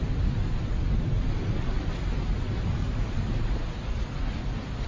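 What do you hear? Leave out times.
Steady, dense hiss with a deep rumble underneath, keeping an even level throughout: a noise-drone soundtrack that resembles heavy rain with thunder.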